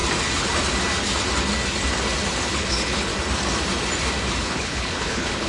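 Freight train of covered gondola cars rolling past: a steady, low rumble of steel wheels on the rails.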